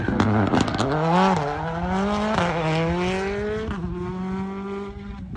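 Rally car's engine crackling and popping off the throttle through a hairpin, then accelerating hard out of it, rising in pitch with quick upshifts about one and a half and two and a half seconds in, and fading as the car pulls away.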